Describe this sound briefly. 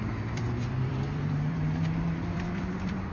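A motor vehicle's engine running.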